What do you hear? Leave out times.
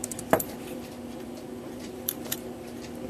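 A few light clicks and taps of pliers and small metal clock parts being handled during disassembly of a cable barrel.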